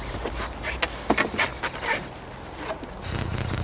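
Low steady hum of a boat motor, fading about a second in and returning near the end, with scattered knocks and clicks of handling aboard a small fishing boat while a hooked fish is played on a rod and reel.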